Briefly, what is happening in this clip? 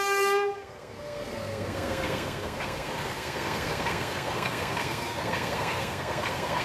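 Mumbai–Pune Intercity Express running through a station at speed without stopping.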